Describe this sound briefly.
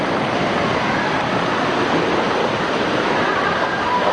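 Fast water rushing and splashing steadily through a Klarer Crazy River wild-water slide channel around a sliding rider.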